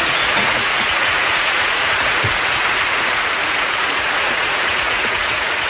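Studio audience applauding in one steady, unbroken round.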